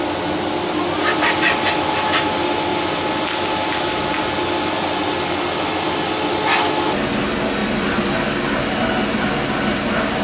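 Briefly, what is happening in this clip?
A metal lathe running as a centre drill cuts into a spinning stainless steel cylinder.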